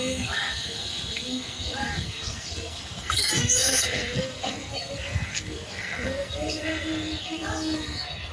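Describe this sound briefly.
Several songbirds chirping and calling outdoors.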